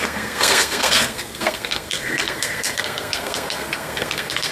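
Small clear plastic bag being handled, a run of light, quick crinkles and clicks, with one sharper click near the end.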